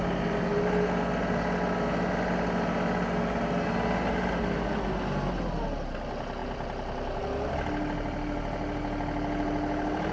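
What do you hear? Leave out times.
John Deere 2038R compact tractor's three-cylinder diesel engine running steadily while pulling a chain harrow over tilled soil.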